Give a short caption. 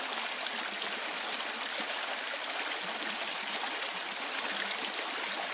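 Shallow creek water rushing and splashing over a low rock ledge and between flat stones, heard close up as a steady hiss.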